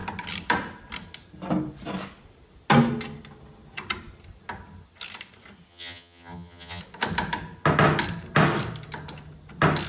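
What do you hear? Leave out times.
Hand socket ratchet clicking in short runs, with knocks of metal tools on metal, as nuts and bolts on a tractor alternator are undone. The clicking comes in bursts with quiet pauses between them.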